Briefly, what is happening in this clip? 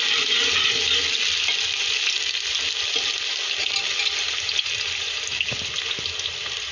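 Chopped onion and garlic sizzling in hot oil in an aluminium pressure cooker, stirred now and then with a steel ladle as they fry to a light brown.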